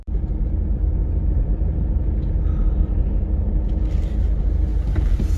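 Kia Carnival minivan driving, heard inside the cabin: a steady low rumble of engine and road noise. There is a sharp brief dropout just after the start, and more hiss from about four seconds in.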